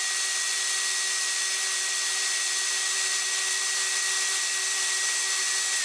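Small electric drill spinning a hollow tube cutter into a foam block, running with a steady high whine, then slowing and stopping right at the end.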